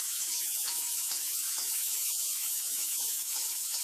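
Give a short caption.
Chopped chilies, tomato and garlic sizzling in hot oil in a wok: a steady hiss, with occasional scrapes of a metal spatula stirring the pan.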